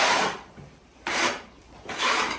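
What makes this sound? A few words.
floor scraper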